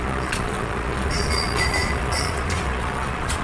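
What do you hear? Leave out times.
Close-up eating sounds of a rice-paper roll with crispy fried fish: wet chewing and faint mouth clicks.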